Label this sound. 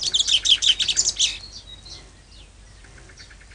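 songbird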